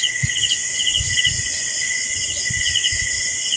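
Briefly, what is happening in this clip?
Steady night-time chorus of insects: a constant high whine with a fast pulsing trill over it, unbroken throughout.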